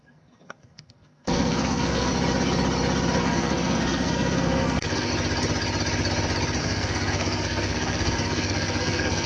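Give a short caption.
Air compressor running steadily while a truck tire is inflated through an air hose.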